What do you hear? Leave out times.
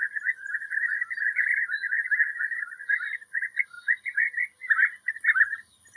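European bee-eater calling.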